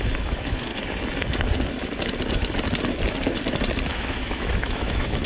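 Mountain bike rolling down a loose, rocky dirt singletrack: a steady low rumble of wind and tyre noise on the camera's microphone, with many quick clicks and rattles from the bike and the stones under the tyres.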